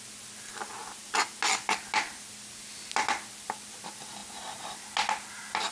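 Ceramic kitchen knife chopping garlic cloves on a cutting board: sharp taps of the blade on the board in small quick groups of two to five, about a dozen in all.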